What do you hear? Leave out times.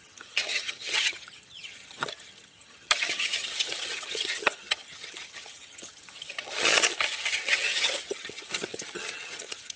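A bare hand squelching and turning raw chicken legs in a wet chilli-spice marinade inside a large metal pot, in irregular wet squishes with occasional sharp clicks of pieces knocking the pot.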